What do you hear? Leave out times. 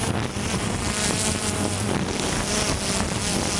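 DJI Phantom 2 quadcopter's brushless motors and propellers buzzing loudly right at the camera, the pitch wavering up and down as the motors change speed to steer and hold the craft.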